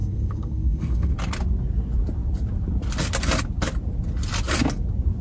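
A plastic fork scraping and rustling in a takeout food container, a few short scrapes, over a steady low hum.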